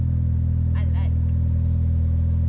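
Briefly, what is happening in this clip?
Ford Focus ST 2.0 L turbocharged four-cylinder breathing through a new MBRP cat-back exhaust with dual tips, revved in repeated quick blips.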